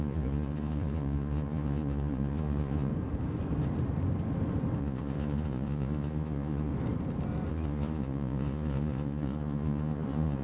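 Cabin noise of an Airbus A319 with CFM56 jet engines: a loud, steady rumble with a faint steady hum above it, unchanging throughout.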